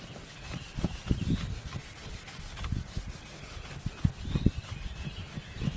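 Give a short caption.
A cotton cloth rubbing compound into the solid spruce top of a Martin acoustic guitar in uneven back-and-forth strokes, buffing out the finish over a repaired top crack.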